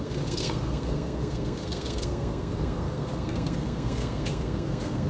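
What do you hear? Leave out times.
Small kitchen knife peeling a chayote by hand: short, unevenly spaced scraping strokes of the blade through the skin, over a steady low hum.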